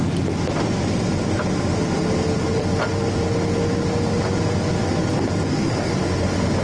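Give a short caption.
Steady engine and airflow noise heard inside the cabin of a Boeing 777-300 airliner in flight.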